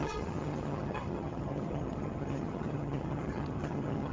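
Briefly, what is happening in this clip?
Bus air horn sounding a long, steady blast over the engine and road rumble inside the cab.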